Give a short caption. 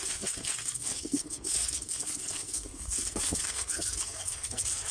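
Aluminium foil crinkling and crackling as it is folded by hand into a boat-shaped tray.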